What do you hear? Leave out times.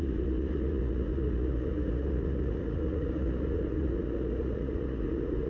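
Audi A5's 2.0-litre four-cylinder engine idling steadily, a low rumble, with a few faint clicks.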